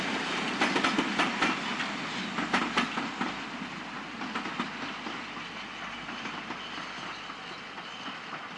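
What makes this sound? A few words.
steam train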